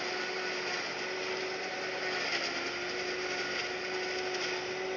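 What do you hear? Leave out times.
Tractor-driven forage harvester and its tractor running steadily under load, chopping maize for silage. The drone holds steady.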